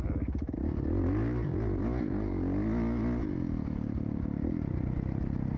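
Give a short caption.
Dirt bike engine running under way on a dirt trail, its pitch rising and falling as the throttle is opened and closed.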